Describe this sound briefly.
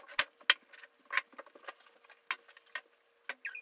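Quick irregular series of clicks, taps and knocks as kitchen containers are handled and set down on a wooden countertop and cupboard and fridge doors are opened, with a faint steady hum underneath.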